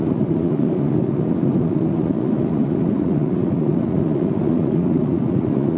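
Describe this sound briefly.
Steady cabin noise inside a Boeing 737-800 in flight: the low, even drone of its CFM56-7B turbofan engines and the rush of air past the fuselage, heard from a seat over the wing.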